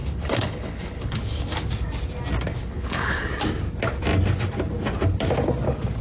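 Light, scattered clicks and knocks of a white plastic sink drain pipe and its slip nut being handled and fitted into place.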